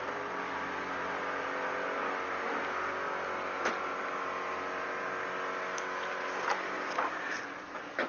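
A faint steady electrical hum of room tone, with a few light clicks and rustles about four seconds in and again near the end.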